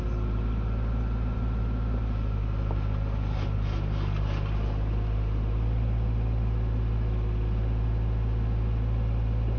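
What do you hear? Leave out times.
Mini excavator's engine running steadily under hydraulic load.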